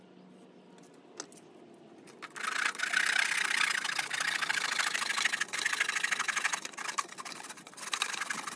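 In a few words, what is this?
hand saw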